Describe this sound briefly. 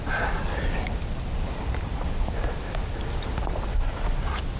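A person breathing: a few short exhales close to the microphone, about four in all, over a low rumble.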